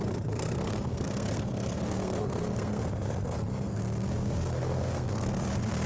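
Side-by-side UTV engine running steadily under load as the vehicle pushes through deep mud and standing water.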